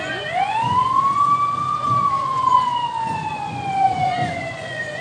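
A siren wailing in a slow cycle. Its pitch climbs about half a second in, then sinks slowly for about three seconds and starts climbing again near the end.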